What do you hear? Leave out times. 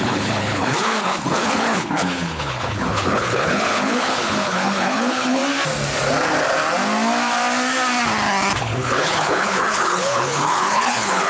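Mk2 Ford Escort rally cars driven hard through a tight corner, their engines revving up and down repeatedly as the drivers lift off, change gear and accelerate away. Two cars pass in turn.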